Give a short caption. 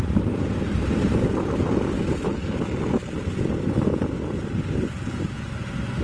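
A Farmall 480 tractor's engine running under load as it pulls a weight-transfer sled over the dirt.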